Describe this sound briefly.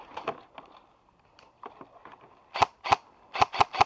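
Airsoft gun firing a quick string of single shots.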